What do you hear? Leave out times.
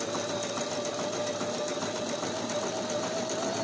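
Brother XL-6053 household sewing machine running at a steady speed, its motor humming evenly as the needle stitches through denim.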